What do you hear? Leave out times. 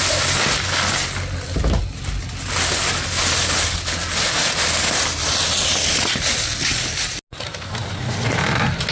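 Thin plastic bag crinkling and rustling as it is handled and shaken, in irregular crackles.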